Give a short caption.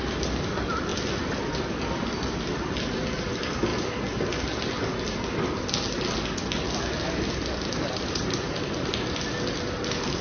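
Light rain pattering as many small ticks over a steady low background din.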